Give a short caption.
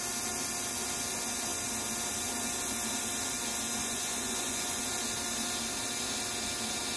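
Laser engraver at work engraving an agate slice: a steady hiss with a high drill-like whine and several held tones from the machine's fans, air assist and moving head.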